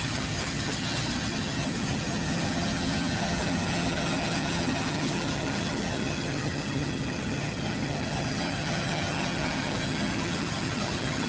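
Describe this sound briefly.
Freight train of covered hoppers and tank cars rolling past close by: a steady rumble of wheels on rail.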